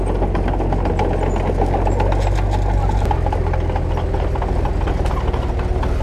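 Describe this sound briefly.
Diesel engine of heavy earthmoving machinery running steadily, with a low hum and a rapid clatter throughout.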